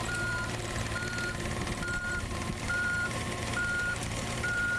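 Komatsu PC35R-8 mini excavator's backup alarm beeping, six beeps just under a second apart, over the steady running of its Yanmar three-cylinder diesel as the machine travels on its tracks.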